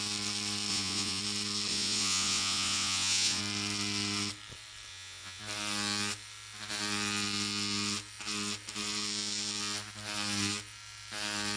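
Pen-style cartridge tattoo machine set at about 8 volts buzzing steadily as its medium beveler cartridge hammers into cased leather. About four and a half seconds in it stops, then starts and stops again several times in short runs.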